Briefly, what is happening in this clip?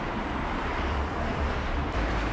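Street ambience with road traffic: a steady wash of noise over a low rumble.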